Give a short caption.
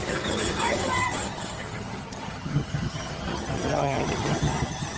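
Electric RC short-course trucks running on a dirt track: a high motor and gear whine with tyre noise on the dirt, with faint voices in the background.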